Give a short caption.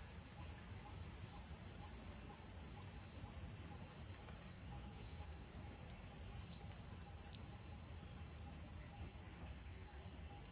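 Loud, steady, high-pitched insect drone that runs unbroken, typical of a tropical forest chorus of cicadas or crickets.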